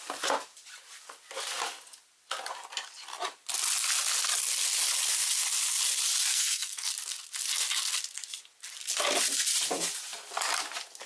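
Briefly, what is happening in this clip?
Crinkling and tearing of a metallised foil antistatic bag being handled and opened, with light taps from cardboard box handling. The crinkling comes in two long dense stretches.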